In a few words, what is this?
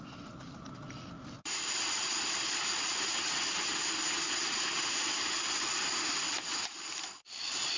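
mist coolant spray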